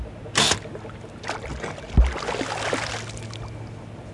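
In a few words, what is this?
fish splash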